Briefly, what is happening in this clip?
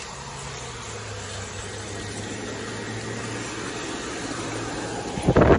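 Parking-lot background of vehicle engine hum, a steady low drone with traffic noise.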